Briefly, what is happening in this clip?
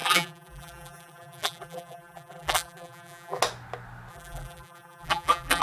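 Scattered light metallic clinks and knocks from a funnel with a flexible metal spout being handled against the tractor's engine at the oil fill opening. The strikes are irregular.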